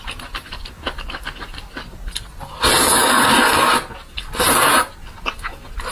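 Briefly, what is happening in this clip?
Close-miked eating of noodle soup.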